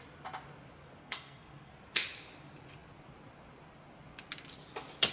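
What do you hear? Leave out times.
Scattered light clicks and taps of small wooden and card model parts being handled on a workbench.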